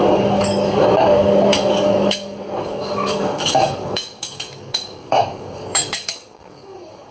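Metal garlic press and a kitchen knife clicking and tapping against each other and a plastic blender cup as pressed garlic is scraped off the press: a string of about a dozen sharp, separate clicks. A steady low hum cuts off after about two seconds, and the last second is nearly silent.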